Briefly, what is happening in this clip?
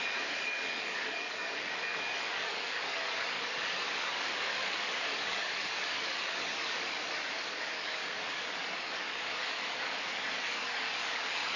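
O gauge model trains running on the layout: a steady, loud rushing rumble of the locomotives and cars rolling on three-rail track.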